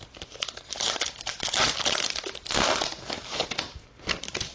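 Foil wrapper of a 2019 Bowman Heritage baseball card pack being torn open and crinkled by hand: a run of crackling rips, loudest a little under three seconds in, dying away near the end.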